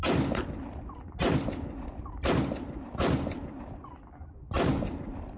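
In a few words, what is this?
rifle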